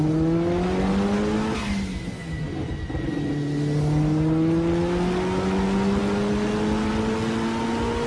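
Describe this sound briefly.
Heavily modified turbocharged Mitsubishi Lancer Evolution IX (4G63 inline-four, about 590 hp at the wheels) making a full-throttle pull on an all-wheel-drive chassis dyno.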